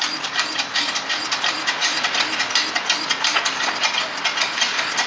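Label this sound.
hydraulic press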